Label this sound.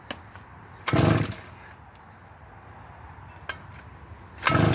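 chainsaw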